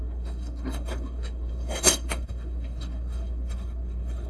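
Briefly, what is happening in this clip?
A steel utility blade and a small hand tool scraping, clicking and tapping against a wooden saw handle held in a vise, in scattered short strokes.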